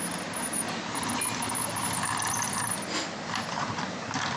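Handling noise from small toy train models on a wooden surface: a scatter of light clicks and knocks, several close together in the middle and one sharper knock past halfway, over a faint high whine.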